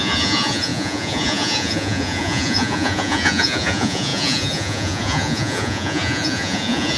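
Double-stack intermodal well cars rolling past, a steady, even rumble of steel wheels on rail with brief high wheel squeaks now and then.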